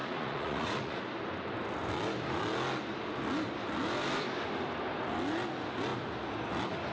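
Monster truck engine revving hard, its pitch swinging up and down over and over, over a loud wash of noise with a few sharp cracks.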